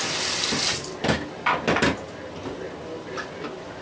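Bathroom sink tap running briefly for about the first second, then a few sharp knocks.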